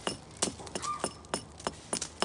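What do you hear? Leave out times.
Footsteps crunching through dry leaf litter on a forest floor, giving way to a run of sharp, irregular clicks and crackles from leaves and twigs underfoot.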